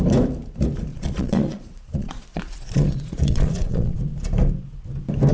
wheelbarrow push on bumpy ground no dirt just clean rattle- steady and more random
recorded with Sony PCM-D50, Tascam DAP1 DAT with AT835 stereo mic, or Zoom H2
bumpy, random, clean, push, wheelbarrow, just, dirt, rattle, steady, more, no, ground